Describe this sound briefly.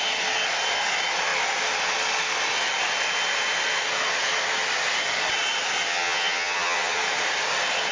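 Drybar Double Shot Oval blow-dryer brush running on a steady setting: a loud rush of air with a constant motor hum and a thin high whine.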